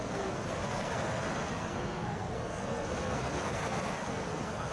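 Ocean surf breaking offshore and waves washing up a sandy beach, a steady rush.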